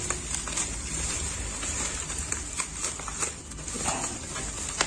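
Plastic bubble wrap crinkling and rustling as it is slit with a box cutter and pulled open by hand, with scattered sharp crackles.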